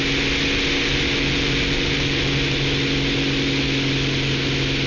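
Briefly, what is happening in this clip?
Skybolt biplane's piston engine and propeller running steadily, heard from the open cockpit under heavy wind rush.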